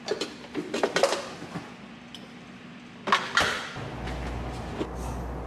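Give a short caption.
Clattering knocks as an iced coffee cup is lifted off a capsule coffee machine's drip tray and the machine is handled.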